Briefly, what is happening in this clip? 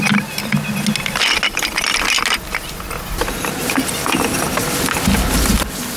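Hand building work with stone and wood: a run of short knocks, clatters and scrapes as stones and timber are handled and set in place, in several separate stretches.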